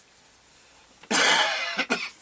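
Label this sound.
cough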